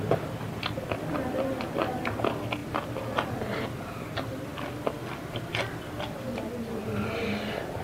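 Close-up chewing and eating sounds of a person eating a raw salmon salad with fresh greens: soft, irregular crunches and mouth clicks, a few a second, with a faint breathy sound near the end.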